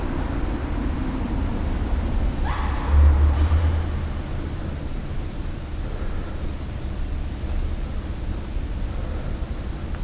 aachen, former steel factory
inside the facory hall - stepping up an old steel, narrow steel stairway and openig a queeking door
soundmap nrw - social ambiences and topographic field recordings